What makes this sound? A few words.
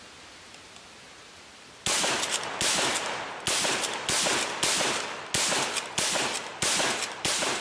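rifle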